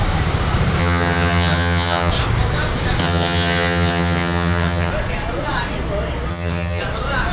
Nantian Rd., East Dist., Chiayi City - Walking through the traditional market
Walking through the traditional market, Traffic sound, Bird sound, Many motorcycles
Chiayi City, Taiwan